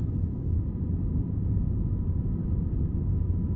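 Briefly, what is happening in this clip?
Steady low rumble inside a jet airliner's cabin as the engines run and the plane taxis, with a faint steady whine above it.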